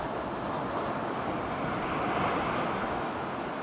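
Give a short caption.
Ocean surf breaking on a sandy beach and against low shoreline rocks.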